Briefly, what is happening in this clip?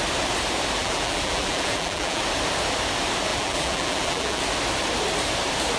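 A steady, loud rushing noise with faint voices beneath it.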